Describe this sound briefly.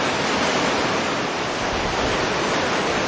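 Tropical cyclone wind and rain blowing hard and steadily, a dense unbroken rush of noise with wind buffeting the microphone.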